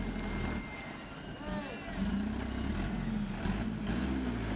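A loaded diesel light truck's engine running under load as it crawls through deep mud ruts, with people's voices shouting and talking over it.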